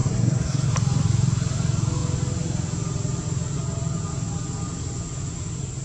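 Low rumble of a motor vehicle's engine running, loudest about a second in and then easing off slightly, with a single sharp click about half a second in.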